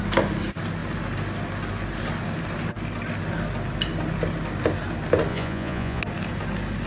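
Wooden spatula stirring mutton pieces in an aluminium pressure cooker, with a handful of light knocks and scrapes against the pot over a steady low hiss of the cooking.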